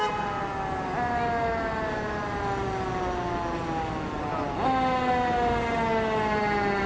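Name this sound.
siren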